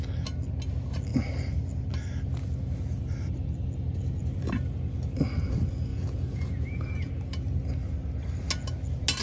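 Metal tongs clicking and charcoal briquettes clinking as hot coals are placed under a cast iron Dutch oven, with a few sharper clacks near the end. A steady low engine hum runs underneath throughout.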